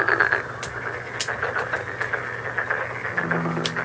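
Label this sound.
animal calls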